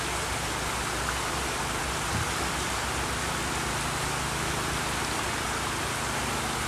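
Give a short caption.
River Wye rushing over shallow rapids: a steady, even rush of water, with a low steady hum underneath.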